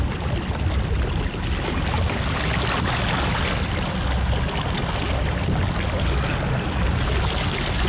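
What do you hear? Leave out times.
A kayak being paddled across calm water: the splash and wash of paddle strokes over a steady low rumble.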